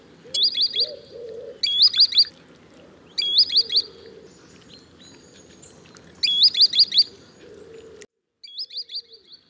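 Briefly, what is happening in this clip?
Green sandpiper calling over and over.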